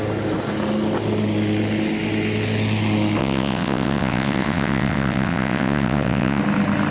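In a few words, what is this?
lawn mower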